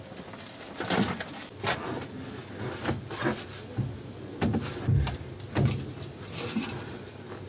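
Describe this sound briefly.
Knocks and clatter of wooden cabin panels being handled as the boat's engine cover is taken off: about a dozen sharp bumps.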